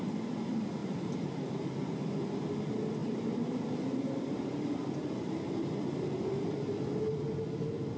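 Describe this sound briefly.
Steady cabin rumble of a jet airliner on the ground.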